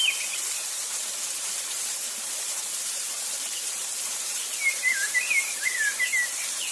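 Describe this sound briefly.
Steady rushing of a waterfall.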